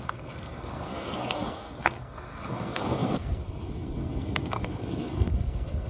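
Small lake waves washing over a pebble shore, with wind on the microphone and a sharp clack of stones about two seconds in. About three and a half seconds in, the wash cuts off and a low wind rumble remains, with a few light crunches of small footsteps on gravel.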